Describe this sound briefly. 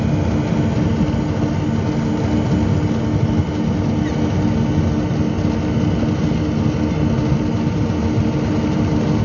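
Twin 250 hp Yamaha outboard motors on a wooden speedboat running steadily at cruising speed, a constant loud drone with no change in pitch.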